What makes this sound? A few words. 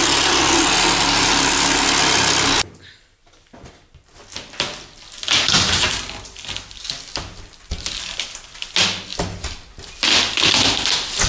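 reciprocating saw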